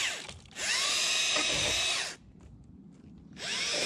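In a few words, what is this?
chainsaw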